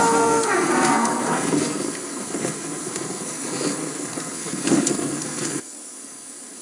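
Lions growling and snarling over a buffalo kill. A loud, drawn-out rough call comes at the start, then quieter growls and a sharp loud outburst about four and a half seconds in, before the sound drops away suddenly about a second later.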